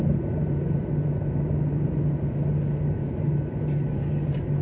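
Steady low hum and hiss inside a parked airliner's cabin, the aircraft's engines or air systems still running after landing, with a short click right at the start.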